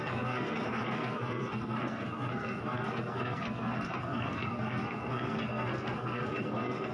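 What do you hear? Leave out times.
Heidelberg GTO sheet-fed offset printing press running at speed.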